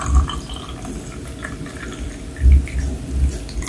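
Brewed coffee trickling from a French press into a mug. The stream dies away just after the start, leaving faint drips, with a soft low bump near the middle.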